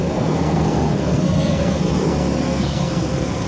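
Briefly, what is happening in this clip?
A constant loud rumble like road traffic, with indistinct voices running through it.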